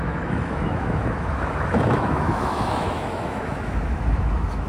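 A car driving past on the road. Its tyre and road noise swells and then fades about two to three seconds in, over wind rumbling on the microphone.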